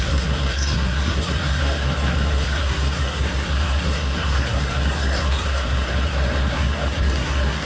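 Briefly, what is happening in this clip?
Mitsubishi BD2G bulldozer's diesel engine running steadily with a heavy low drone.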